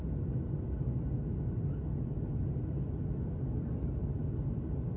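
Steady low rumble of a Boeing 737 MAX 8 descending on approach, its CFM LEAP-1B turbofan engines and the rushing air heard from inside the passenger cabin.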